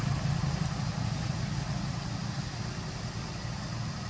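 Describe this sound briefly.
A motor vehicle engine hums steadily.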